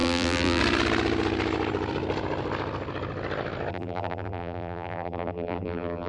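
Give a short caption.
Piston-engined WWII warplanes making low passes.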